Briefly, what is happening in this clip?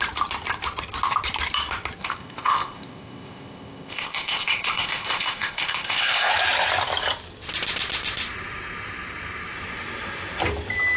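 Plastic salad spinner rattling with rapid, even clicks in several bursts as it is spun.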